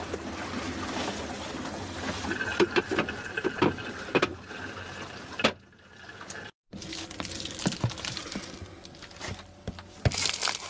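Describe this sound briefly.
Water pouring and splashing into a plastic bucket in repeated rushes, over the steady hum of the pool's filter pump.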